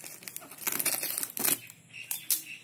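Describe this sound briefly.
Scissors cutting and tearing through plastic packing tape on a cardboard parcel, with crinkling plastic and rustling cardboard in irregular bursts.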